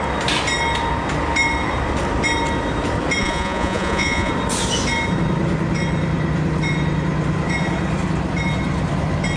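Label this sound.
diesel locomotive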